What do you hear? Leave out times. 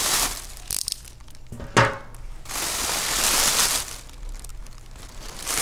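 Plastic garbage bags rustling and crinkling as they are pulled open and dug through by hand, in three long bursts.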